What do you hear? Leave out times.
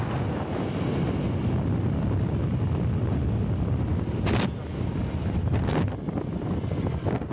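Heavy wind buffeting the microphone of a camera riding on a moving vehicle, a loud steady low rumble.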